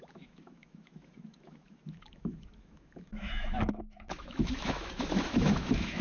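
Soft water lapping and small knocks against a kayak hull. About three and a half seconds in, the water bursts into loud, churning splashing as a large roosterfish thrashes at the surface beside the kayak.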